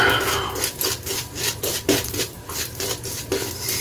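Razor scraping stubble through shaving-soap lather on the cheek: a series of short, faint, irregular strokes.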